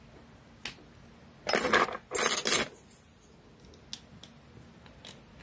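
Metal lockpicking tools and a padlock clinking: one light click about a second in, a short burst of jingling metal clatter around two seconds, then a few faint ticks.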